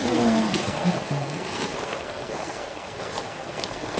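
Christmas tree burning: the fire hisses steadily, with a few sharp crackles. Faint voices are heard in the first second or so.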